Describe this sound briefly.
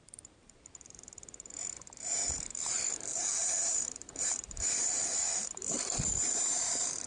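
Spinning reel clicking rapidly while a hooked pike is played.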